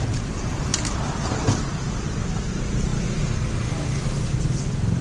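Steady low rumble of a motor vehicle's engine, with a couple of short light clinks about a second in.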